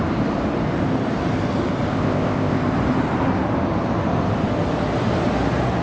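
Steady city street noise dominated by passing road traffic, an even rush with no single event standing out.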